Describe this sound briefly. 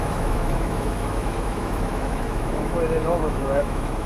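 Semi truck's diesel engine running steadily at low speed during a slow reversing manoeuvre, heard from inside the cab.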